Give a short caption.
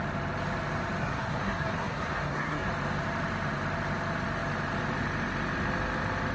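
Chevy Cruze's four-cylinder engine idling steadily with the hood up, running again after a faulty coil pack.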